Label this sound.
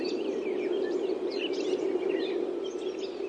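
wind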